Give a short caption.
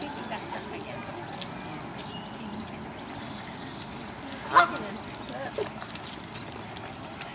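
Eurasian coot family at the nest.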